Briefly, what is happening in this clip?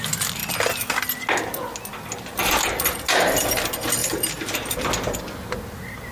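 A bunch of keys jangling as a key is put into and turned in a garage door lock, with a few sharp clicks and clinks.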